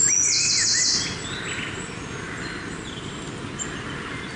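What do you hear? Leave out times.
Wild songbirds singing.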